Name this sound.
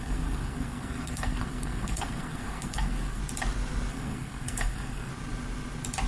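computer mouse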